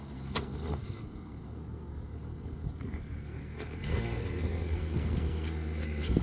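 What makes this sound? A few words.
car engine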